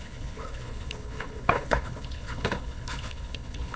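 A few faint, short wet clicks and lip smacks from someone tasting vapor just exhaled from an e-cigarette, over a low steady room hum.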